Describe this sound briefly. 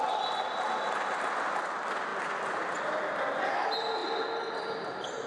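Indoor handball game: players calling out and a handball bouncing on the court, with knocks of play echoing in a large sports hall.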